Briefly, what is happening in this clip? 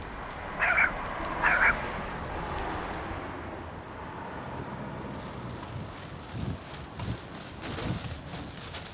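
Domestic ducks quacking.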